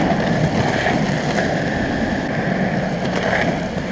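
Skateboard wheels rolling steadily over asphalt, giving an even, continuous rolling noise.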